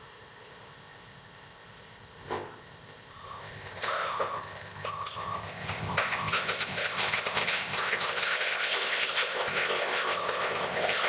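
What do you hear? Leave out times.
Demolition machinery tearing out a building's wooden wall.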